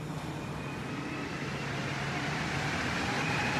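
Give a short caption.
Rubber-tyred Montreal metro train pulling out of the station.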